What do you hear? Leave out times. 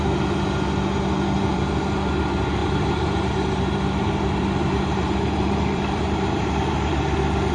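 CLAAS Lexion 760 combine harvester's diesel engine running steadily, a continuous low hum with an even pitch.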